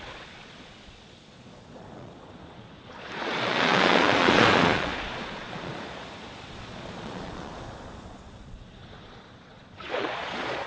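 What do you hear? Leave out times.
Surf: small waves breaking and washing up a beach.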